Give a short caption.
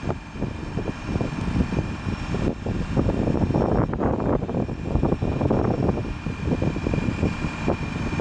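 Ford F550 bucket truck running with its Altec AT35G aerial boom in normal operation, raising and extending.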